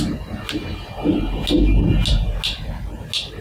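Small plastic toy pistol clicking as it is handled in the hands: seven sharp, irregularly spaced clicks, some with a brief ringing, over faint handling rustle.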